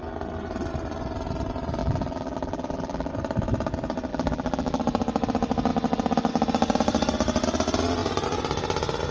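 Paramotor engine and propeller droning as the powered paraglider flies past close overhead. It grows louder to a peak a little past the middle, and its pitch dips and then rises again as it goes by.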